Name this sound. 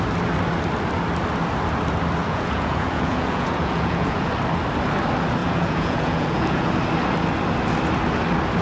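traffic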